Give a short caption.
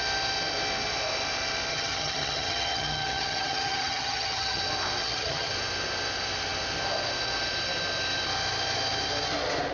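Home-built roll-forming machine running: an electric motor driving a riding-mower hydrostatic transmission that turns chain-linked forming wheels, making a steady hum and whine with several held tones as a rotor-blade skin is rolled through.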